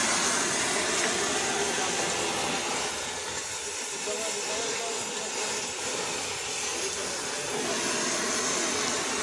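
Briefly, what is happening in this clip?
Gas welding torch hissing steadily as its flame is played over a scooter's engine casing.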